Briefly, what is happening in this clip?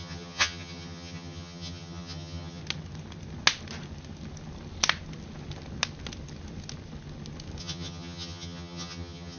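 Wood fire burning in a firebox, with sharp irregular crackles and pops from the burning wood over a low steady rumble.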